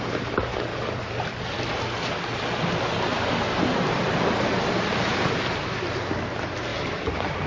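Sea waves washing against the shore: a steady rushing noise that swells in the middle and eases, with a few sharp clicks near the end.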